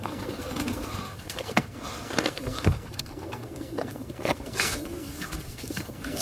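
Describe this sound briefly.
Domestic pigeons cooing.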